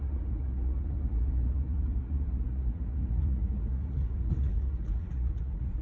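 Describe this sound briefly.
Steady low rumble of a car's road and engine noise heard from inside the cabin while driving.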